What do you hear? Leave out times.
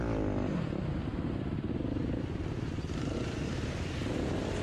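2018 KTM EXC 250 F enduro motorcycle, a single-cylinder four-stroke, running hard off-road. Its engine note rises and falls again and again with throttle and gear changes.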